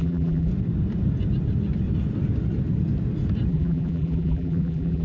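Steady low rumble inside an airliner cabin on final approach: jet engine and airflow noise heard from a seat behind the wing.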